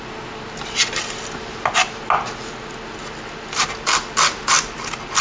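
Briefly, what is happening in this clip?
Chef's knife chopping onion on a wooden cutting board: sharp knocks of the blade on the board in quick runs of several strokes, broken by short pauses and a few harder single chops.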